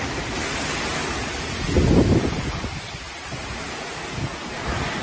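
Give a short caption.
Heavy tropical-storm rain pouring onto a swimming pool and yard, its hiss swelling and easing with the wind gusts.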